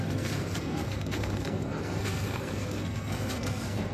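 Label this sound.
plastic wrap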